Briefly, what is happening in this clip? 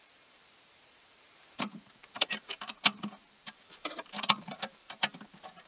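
Light scratching and faint clicks as metal chips are brushed off a lathe workpiece.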